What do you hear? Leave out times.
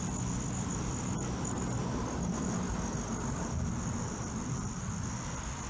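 Steady chorus of crickets and other insects trilling at a high pitch, over a low background rumble, with one brief thump late on.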